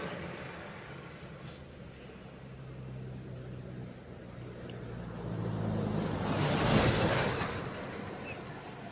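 A motor vehicle passing: a low engine hum swells to its loudest about seven seconds in, then fades away. At the start, an earlier passing vehicle is still dying away.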